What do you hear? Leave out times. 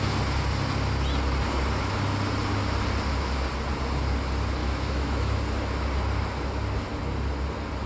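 Irish Rail 29000 class diesel multiple unit pulling away, its underfloor diesel engines running under power with a deep drone.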